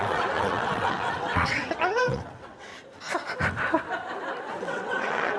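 Studio audience laughing, with a short cry about two seconds in.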